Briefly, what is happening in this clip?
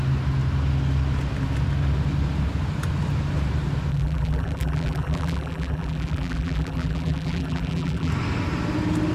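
Road traffic heard from inside a parked car: a steady low rumble of passing vehicles' engines and tyres.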